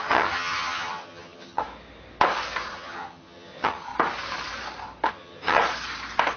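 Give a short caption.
Hockey puck being stickhandled on a plastic skill pad: quick repeated clacks of the puck against the stick blade, with stretches of the puck and blade scraping across the board between them. The pad is freshly treated with furniture polish so the puck slides more easily.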